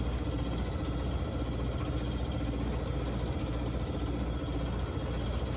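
Sailboat's engine running at a steady speed while motoring, a low, even hum that stays unchanged.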